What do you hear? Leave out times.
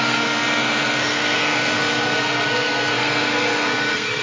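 ATS-0609 CNC router's spindle whining steadily while its bit mills a relief carving into a wooden panel, with a cutting hiss beneath the held tones.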